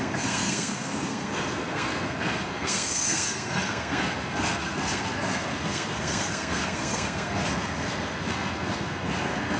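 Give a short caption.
Freight cars of a mixed manifest train rolling past close by: a steady, loud sound of steel wheels on rail with clickety-clack over the joints.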